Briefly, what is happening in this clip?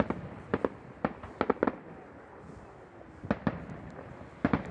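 Aerial firework shells bursting in the sky.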